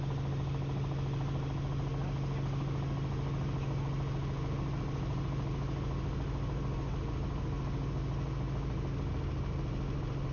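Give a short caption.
Helicopter in flight: a steady drone of engine and rotor with a strong low hum, unchanging in pitch and level.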